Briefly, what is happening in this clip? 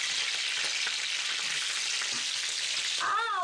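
Pork sausages and bacon sizzling in hot oil in a frying pan as a fork turns them, the oil spitting; a steady hiss.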